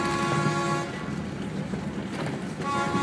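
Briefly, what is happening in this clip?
Mount Washington Cog Railway locomotive's whistle.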